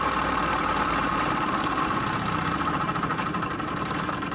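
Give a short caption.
Wilesco D14 model steam engine running under its in-line steam regulator valve: it picks up speed as the valve is opened and runs fast with a loud hiss.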